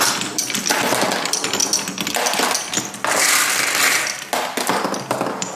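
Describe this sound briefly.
Marbles rolling and clattering down a Hape Quadrilla wooden marble run: a constant rolling rattle on the wooden tracks, dotted with many small clicks and clinks as the marbles drop through the pieces and knock together.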